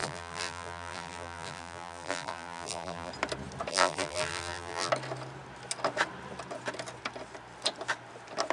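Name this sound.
hand tools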